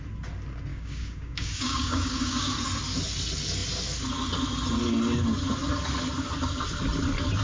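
Kitchen faucet turned on about one and a half seconds in, then hot water running steadily into a stainless-steel sink, fed from the RV's Furrion tankless water heater after its pre-heat recirculation run.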